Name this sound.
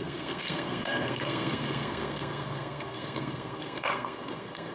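spoon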